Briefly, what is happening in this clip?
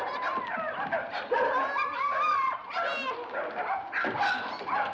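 Several dogs barking, yipping and whining at once, their calls overlapping without a break.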